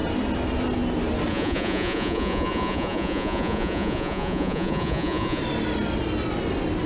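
2004 Gillig Phantom transit bus with a Cummins ISL diesel engine and Voith D864.3 transmission running, a steady low rumble. A high whine jumps up in pitch right at the start, then slowly falls over the next several seconds, with several lower whining tones falling along with it.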